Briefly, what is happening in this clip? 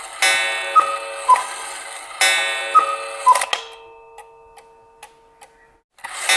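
Cuckoo clock calling.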